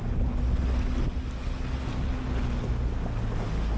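Small sightseeing boat's engine running steadily under way, with wind buffeting the microphone and the wash of waves.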